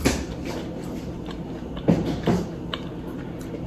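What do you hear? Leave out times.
Person chewing a mouthful of fried green plantain fries, with faint mouth clicks.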